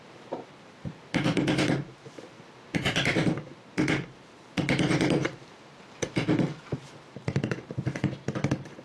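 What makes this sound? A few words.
woodworking tool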